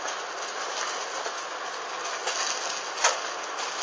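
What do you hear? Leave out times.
A hanging bra burning.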